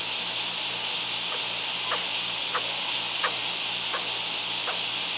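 Steady hiss of room tone with a low hum, and a run of faint, evenly spaced ticks about one and a half a second through the middle.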